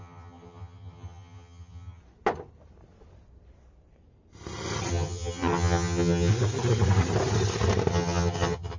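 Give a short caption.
Two spinning 'rose' firecrackers lit and dropped into a top-loading washing machine's drum. First comes a soft fuse hiss.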